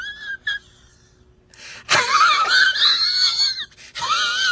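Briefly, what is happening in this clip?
A man crying in a high, wavering falsetto wail, in several broken bursts.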